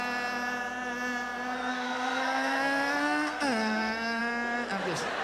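A man singing one long held note on the word "I", through a microphone. The pitch creeps up slightly, then steps down to a lower note about three seconds in, and the note breaks off shortly before the end.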